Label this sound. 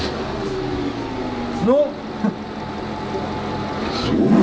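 car engine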